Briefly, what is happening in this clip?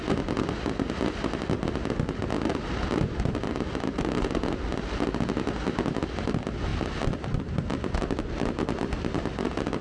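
A fireworks display going off in a dense, unbroken barrage of bangs and crackles, with no let-up.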